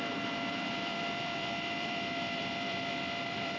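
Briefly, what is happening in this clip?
Genie boom lift's hydraulic pump motor whining steadily as the platform rises.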